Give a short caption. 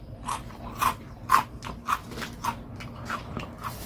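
A person chewing a crunchy snack close to the microphone.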